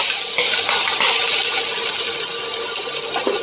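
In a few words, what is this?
frying onions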